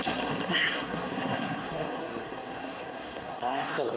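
Motorcycle engine running at low road speed, its pitch sagging and rising with the throttle and climbing steeply near the end as it revs up. A couple of short clicks come in the first second.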